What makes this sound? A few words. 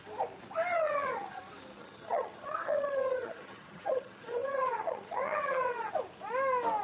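animal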